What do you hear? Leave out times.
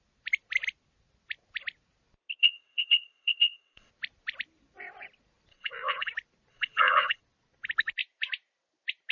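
Male quail (batair) calling.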